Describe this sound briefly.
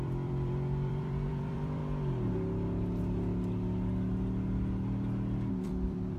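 Ford 3-valve modular V8 engine and exhaust heard from inside the cabin while driving. The engine note holds steady for stretches and glides up and down several times as the revs change.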